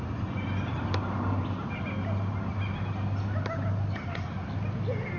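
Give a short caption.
Wild birds calling.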